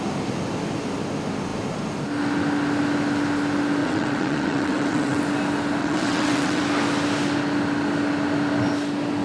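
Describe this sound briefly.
Steady factory machinery noise from an engine production line.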